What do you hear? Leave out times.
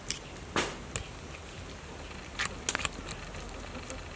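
Wooden chopsticks stirring braised beef in a bowl: a few scattered light clicks and taps, some in quick pairs, over a faint steady background.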